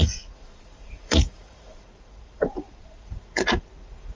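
Cassava (tapioca) roots being chopped into pieces with a knife: a series of sharp cutting strikes, roughly one a second.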